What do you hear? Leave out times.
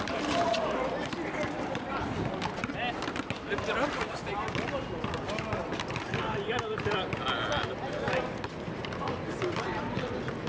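Basketball bouncing and being dribbled on a hard outdoor court, a scatter of sharp knocks, over people talking in the background.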